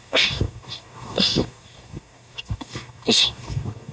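Blanket and bedsheet being pulled and handled close to the microphone: fabric rustling in a few short bursts.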